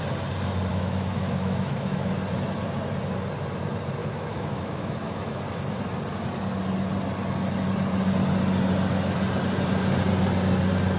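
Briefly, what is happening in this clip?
Kubota DC70 rice combine harvester's diesel engine running steadily under load while the machine cuts rice, with a continuous low hum.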